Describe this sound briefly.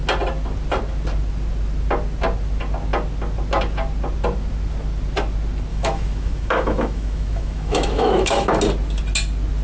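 Screwdriver working the fasteners on a PDP-8M's metal chassis cover: a series of sharp clicks and ticks.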